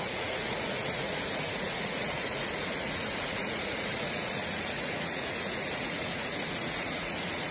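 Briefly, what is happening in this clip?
Small waterfall and rocky stream, water rushing steadily over boulders.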